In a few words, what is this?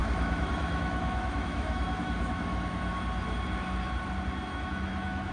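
diesel locomotive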